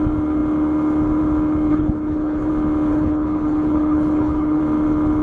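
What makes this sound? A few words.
outboard motor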